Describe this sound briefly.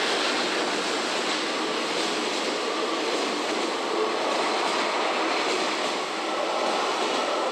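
A JR Freight EF210 electric locomotive and its long train of container flat wagons rolling past at close range. There is a loud, steady rumble of steel wheels on rail with a regular clacking.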